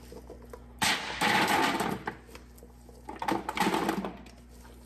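Diced chicken, potatoes and broccoli scraped from a stainless steel mixing bowl into a baking dish with a silicone spatula. There is a sharp knock about a second in, then two bouts of scraping and tumbling food with small clatters of the bowl against the dish.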